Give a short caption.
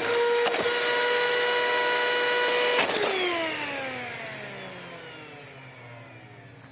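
Hoover Nano Lite upright vacuum cleaner's 12-amp motor switching on and whining up to a steady high pitch, running loudly with repeated sharp knocks and cracks.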